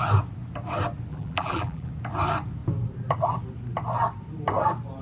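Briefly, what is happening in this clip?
Hand file cutting a piece of rifle hardware clamped in a bench vise.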